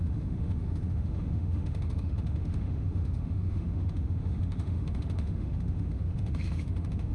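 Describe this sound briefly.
Airbus A380 cabin noise during the take-off roll at reduced (Flex) take-off thrust: a steady, loud low rumble of engines and runway, heard from inside the cabin in the rear section.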